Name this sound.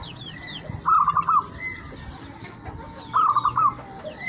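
dove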